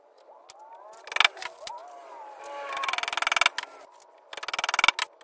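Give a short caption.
Glued wooden dowels being driven into drilled holes in oak plywood with a mallet: about five short bursts of quick, light blows.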